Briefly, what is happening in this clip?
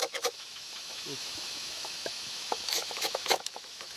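A handheld fire starter struck in several short runs of quick, sharp scraping strokes to light a small bundle of tinder and dry leaves.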